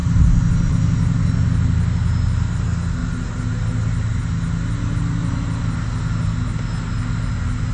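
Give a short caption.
Steady rumble of airflow over a microphone mounted on an E-flite Valiant RC plane in flight, with a faint whine from its brushless electric motor and propeller that drifts in pitch.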